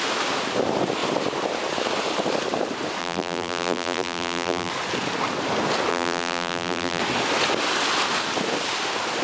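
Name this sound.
ocean waves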